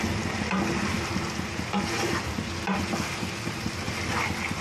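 Wooden spatula stirring curry in a non-stick kadai: three short knocks of the spatula against the pan over a faint, steady sizzle of the curry cooking on a low flame.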